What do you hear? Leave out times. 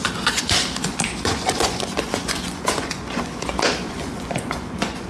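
Small plastic bags and containers of slime decorations being handled off to the side.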